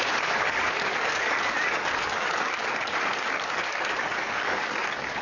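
Audience applauding steadily, dense and even. It drops away abruptly near the end.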